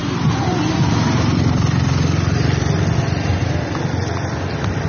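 An engine running, its low rumble growing louder about two seconds in and then easing off.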